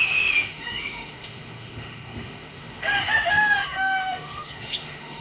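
A rooster crowing twice: a shorter call right at the start and a longer, louder one a little past the middle.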